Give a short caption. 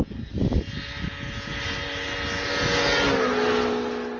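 Two-stroke snowmobile engine running on the move.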